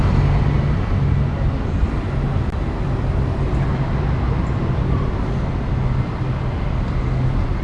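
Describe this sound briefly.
Outdoor city traffic ambience.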